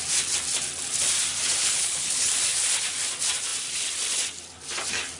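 Thin plastic bag being crumpled and rustled in the hands: a dense crinkling for about four and a half seconds, then a short rustle near the end.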